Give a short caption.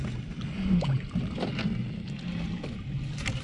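Water sloshing and splashing around a small wooden outrigger fishing boat as plastic-mesh fish traps are handled at the side.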